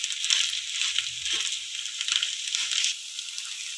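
Semolina-battered bread slices sizzling in ghee on a non-stick tawa, a steady frying hiss with a few soft knocks as the slices are shifted in the pan. The hiss drops noticeably near the end.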